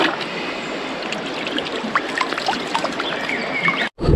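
Shallow river water running and trickling, with small splashes and ticks as the fish is handled in the water. Near the end the sound cuts out for a moment, then a louder low rumble follows.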